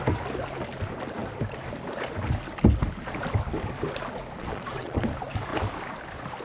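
Water sloshing and splashing with many irregular small knocks, over a faint low hum.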